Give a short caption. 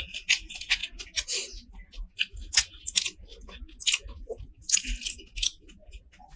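Eating by hand: chewing and wet mouth smacks, with fingers squishing and mixing rice on a plate, heard as a quick, irregular run of small clicks.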